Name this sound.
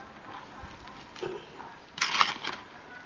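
hoe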